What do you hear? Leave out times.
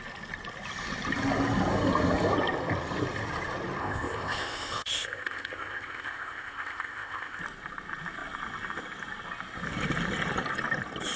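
Underwater recording of scuba divers breathing through their regulators.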